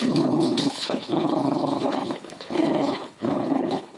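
Cockapoo puppy growling in play, four drawn-out growls with short breaks between them.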